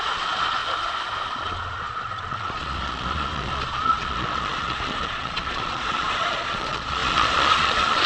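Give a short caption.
Water rushing and splashing under a rider sliding down an open water slide: a steady wash of running water that swells louder on the bends. It ends with the splash-down into the pool.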